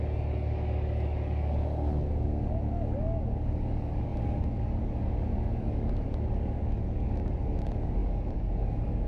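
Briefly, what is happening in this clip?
Engine of a small single-engine jump plane droning loudly and steadily, heard inside the cabin.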